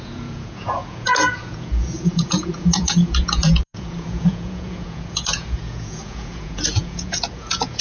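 Irregular clicks of a computer mouse and keyboard, coming singly and in quick clusters, as lines are drawn and a command is cancelled.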